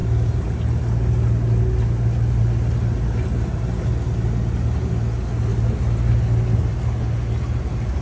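A boat's engine running steadily in gear at moderate speed: a constant low rumble with a steady hiss over it.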